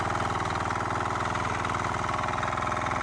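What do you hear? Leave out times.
Engine of a small walk-behind power tiller running steadily under load while its rotary tines churn soil and weeds.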